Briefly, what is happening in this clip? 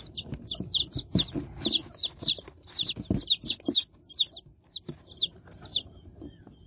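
Baby chicks peeping nonstop.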